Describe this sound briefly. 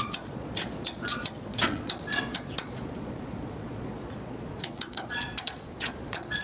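Motorcycle ratchet tie-down strap being cranked tight.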